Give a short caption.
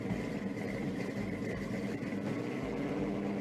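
Car engine held at high revs with a steady high whine over it, running on evenly.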